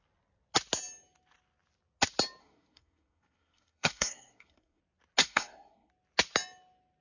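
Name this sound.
rifle shots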